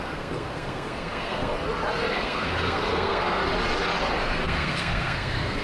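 City street traffic noise, with a car driving past: its engine and tyre noise build from about two seconds in and are loudest about two-thirds of the way through.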